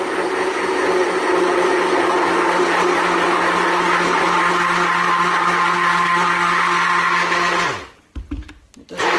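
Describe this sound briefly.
Hand-held immersion blender running in a tub of egg and mustard as sunflower oil is poured in slowly, whipping it into mayonnaise.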